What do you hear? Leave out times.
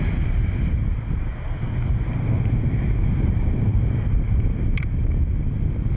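Wind buffeting the microphone as a steady low rumble.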